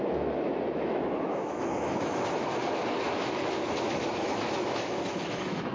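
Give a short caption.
Steam train running at speed along the track.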